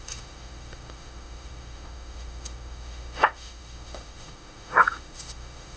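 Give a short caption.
Pages of a glossy magazine-style paperback being turned and handled: a handful of short crisp paper crackles and flaps.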